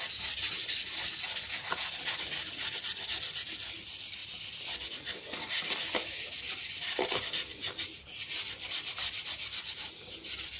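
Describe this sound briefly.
Silicon carbide sandpaper rubbed by hand over a rainbow quartz egg: a steady, scratchy hiss with a few brief pauses.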